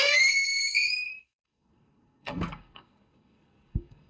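A pitched tone glides upward and fades out in the first second and a half. After a silence comes a single dull thud about two and a half seconds in, then a short sharp knock at the very end.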